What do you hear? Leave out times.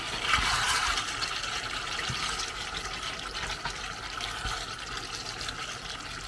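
Thick pork adobo sauce sizzling and bubbling as it reduces in a nonstick pot, stirred with a wooden spatula.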